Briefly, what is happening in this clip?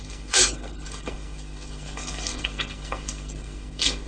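Handling noises: knocks, clicks and rustling as parts are picked up and moved about.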